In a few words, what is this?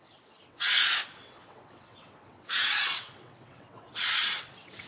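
jay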